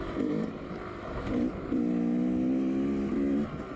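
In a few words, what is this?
dirt bike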